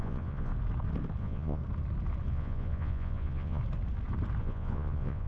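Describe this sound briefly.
Electric bike rolling along a gravel trail: a steady rumble of tyres on loose gravel mixed with wind on the microphone.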